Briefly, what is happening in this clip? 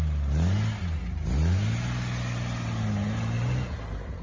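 1972 Datsun 240Z's straight-six engine running warm with the choke now fully off, revved up and down in several blips as it moves off.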